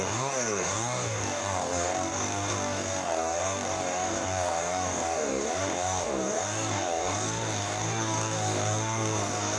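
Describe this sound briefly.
Stihl chainsaw running while cutting into the base of an areca palm stump, its engine pitch rising and falling under load.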